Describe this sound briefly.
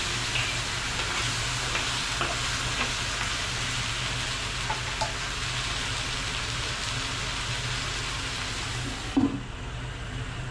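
Crab pieces with ginger and scallion sizzling as they are stir-fried in a hot wok, over a steady low hum.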